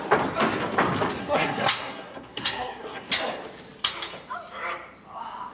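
Stage swords clashing in a fight: a run of sharp metallic strikes, four clear ones about two-thirds of a second apart from about one and a half seconds in, with voices underneath.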